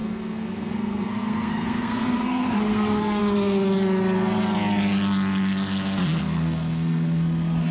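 TCR touring car racing down the straight. Its engine note climbs, then steps down about two and a half seconds in and again later as it shifts up, and it is loudest as it passes.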